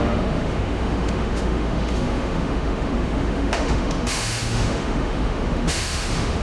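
Hot stamping press letting out two short hisses of air, about four and five and a half seconds in, over a steady machine hum, with a clunk at the very start.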